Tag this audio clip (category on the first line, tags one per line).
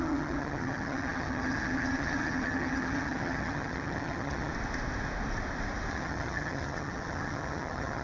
Soundscapes > Nature
alice-holt-forest
raspberry-pi
field-recording
nature
modified-soundscape
soundscape
natural-soundscape